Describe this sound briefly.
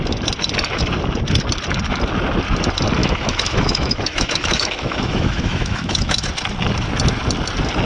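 Mountain bike riding fast down a dirt trail: wind buffeting the microphone, tyres rolling over dirt, and the bike rattling and clattering over bumps.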